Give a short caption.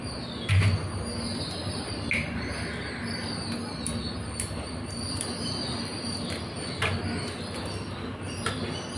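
Shells of raw blue swimmer crabs cracking and snapping as they are broken apart by hand.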